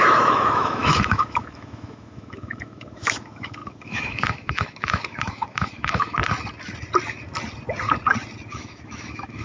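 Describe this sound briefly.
Water sloshing and splashing around a small outrigger fishing boat.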